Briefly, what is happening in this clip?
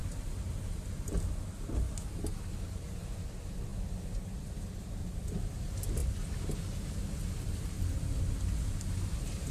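Steady low rumble inside a car cabin as it drives through rain along a flooded road, with scattered faint ticks of raindrops on the windscreen.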